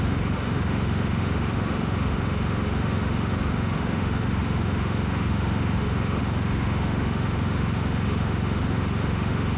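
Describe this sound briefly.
A small engine running steadily at a constant speed, with no change in pitch or level.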